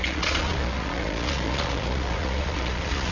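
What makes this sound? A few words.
plastic wrapping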